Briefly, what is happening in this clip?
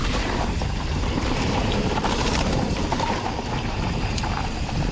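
Downhill mountain bike ridden fast down a dirt trail: wind buffeting the microphone over the rumble of tyres on dirt and the rattle of the bike, with scattered clicks and knocks from bumps.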